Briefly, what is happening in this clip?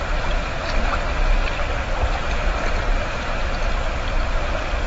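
Kayak paddle strokes and river water washing and lapping against a plastic kayak hull, a steady wash of water broken by a few short splashes.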